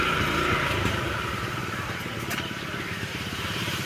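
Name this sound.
engine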